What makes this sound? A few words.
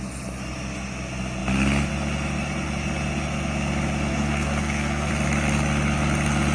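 tractor engine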